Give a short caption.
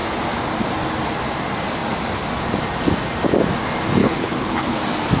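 City buses driving past one after another: a steady blend of engine and tyre noise.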